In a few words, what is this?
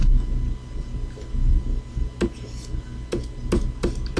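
computer clicks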